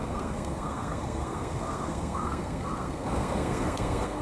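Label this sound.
bird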